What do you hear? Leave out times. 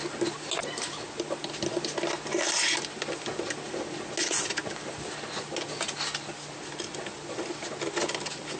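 Handling noise of metal airgun parts being assembled on a workbench: irregular small clicks, taps and scrapes as parts are fitted and screws are turned with a screwdriver.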